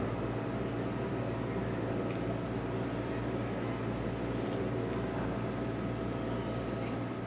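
A steady machine-like hum over a constant rush of air, unbroken and unchanging until it cuts off suddenly near the end.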